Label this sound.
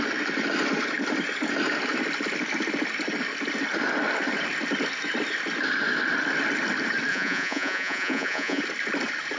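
water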